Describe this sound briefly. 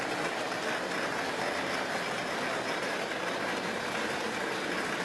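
Automatic cement-plastering machine running: a steady, loud mechanical noise from its motor and drive, with no breaks.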